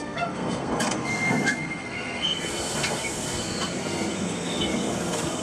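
Amtrak passenger cars rolling past, the wheels giving thin high squeals over a steady rumble, with scattered clicks and knocks from the wheels on the rails.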